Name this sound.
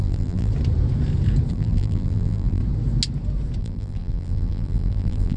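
car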